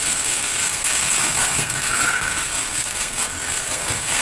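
Thin polythene bag crinkling and rustling as it is twisted and knotted shut by hand, with one sharp click about a second in.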